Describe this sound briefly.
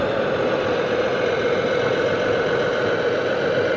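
Simulated diesel engine sound from the onboard sound module of a radio-controlled Mercedes-Benz three-axle dump truck, running steadily as the model crawls along.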